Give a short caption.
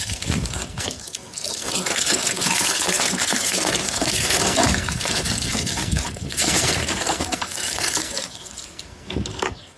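Handling noise from a wooden birdcage with wire bars as a hand reaches in among European goldfinches. There are irregular clicks, knocks and rustling, with the caged birds scuffling and fluttering.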